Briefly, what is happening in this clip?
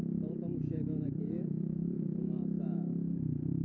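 Mobilete moped's small four-stroke engine running under way, its pitch rising and falling several times as the rider opens and closes the throttle.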